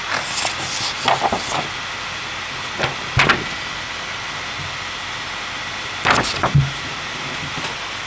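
Scattered knocks and bumps from the camera being handled and moved about, the loudest a double knock a little under three and a half seconds in, with a few more about six and a half seconds in, over a steady background hiss.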